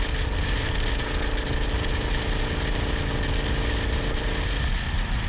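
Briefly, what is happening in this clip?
Cruiser motorcycle engine running steadily at road speed, heard from a handlebar-mounted camera, with heavy wind rumble on the microphone.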